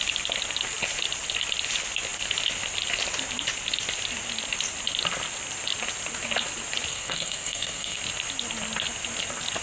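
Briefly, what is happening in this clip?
Forest riverside ambience: a steady high insect-like drone over rushing water, with many scattered small crackles and clicks.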